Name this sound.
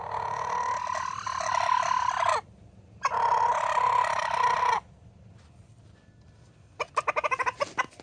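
rooster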